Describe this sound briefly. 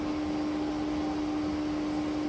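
Running sound inside a JR East E235-series 1000 EMU cruising at steady speed: a steady motor and inverter hum held at one pitch over rumbling wheel and rail noise.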